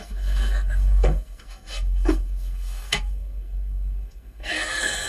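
Handling noise on a phone held in the hand: a run of clicks, knocks and rubbing over a low rumble as the phone and a plastic pregnancy test are moved about. Near the end comes a heavy, breathy exhale or gasp lasting about a second.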